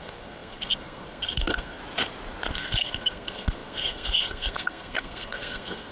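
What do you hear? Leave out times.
Handling noise on a handheld action camera: scattered knocks and scrapes on the casing.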